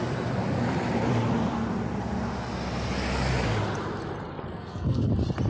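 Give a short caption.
Road traffic passing close by.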